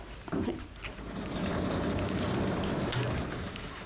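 Sliding blackboard panels in a lecture hall being moved, a soft rumbling slide lasting about two seconds with a small knock near the end.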